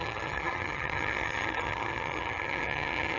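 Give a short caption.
Steady drone of the towing boat's engine and propeller, heard through an underwater camera, with a strong low rumble.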